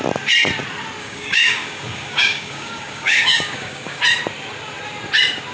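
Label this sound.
puppy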